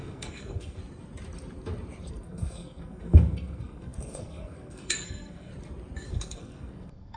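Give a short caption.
Glass and tableware clinking now and then on a stainless steel table.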